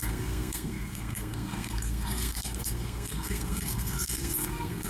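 Light handling noise of a smartwatch and its plastic protective film: scattered small clicks and crinkles as fingers work the watch and its cellophane cover.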